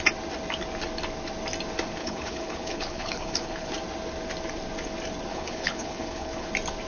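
Close-up eating sounds: scattered soft wet clicks and smacks of chewing and of fingers picking at stewed beef on the bone, over a faint steady hum.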